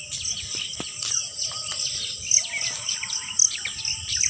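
Outdoor morning ambience: many small birds chirping in short, scattered calls over the steady high-pitched trill of crickets.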